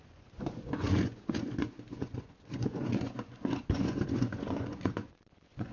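Indistinct vocal sounds from a person, with a couple of sharp knocks about one second and about four seconds in.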